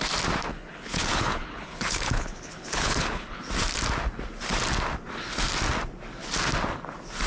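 Snowshoes crunching and compressing fresh powder snow, one crunch per step in a steady walking rhythm of a little more than one step a second.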